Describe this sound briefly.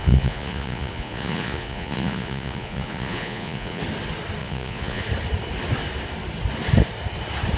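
Wind rushing and buffeting on the microphone as it moves along at skating speed, over a steady low rumble.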